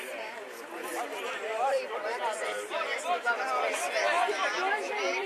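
Several people's voices talking over one another in indistinct chatter, with no single clear speaker.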